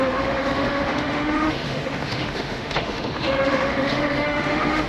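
E-bike drive motor whining steadily under assist, in two stretches of about a second and a half with a pause between, over tyre noise and small knocks from the dirt trail; a sharper knock about three seconds in.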